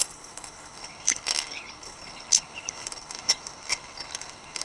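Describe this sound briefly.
Spinning rod and reel being cast.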